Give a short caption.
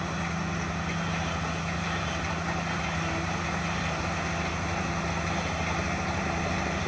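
Shantui DH17 C3 crawler bulldozer's diesel engine running steadily as it pushes and grades loose soil, growing louder as the machine comes close.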